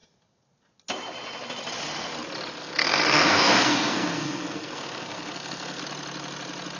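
An engine starts about half a second in, revs up once and settles back to a steady idle.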